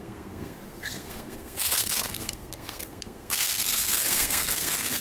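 Plastic cereal bag crinkling: a few short crackles about two seconds in, then continuous loud crinkling from about halfway through.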